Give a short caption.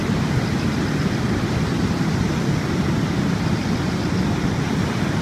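Steady rushing of a river in flood, brown water running high and fast and pouring over a weir.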